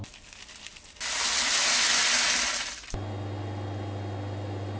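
A loud hiss lasting about two seconds, then a click and a Wellzoom desktop filament extruder running with a steady low hum as it pushes out melted polystyrene-foam filament.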